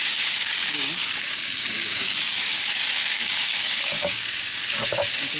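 Fish pieces frying in hot oil, a steady loud sizzle, with a few short clicks near the end.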